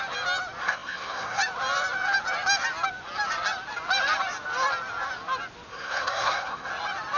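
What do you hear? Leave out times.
A flock of Canada geese flying overhead, many birds honking at once in a continuous, overlapping chorus.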